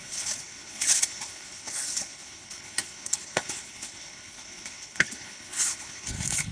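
Mason's steel trowel scraping and tapping on concrete blocks and mortar: scattered short scrapes and clicks. A low rumble comes in near the end.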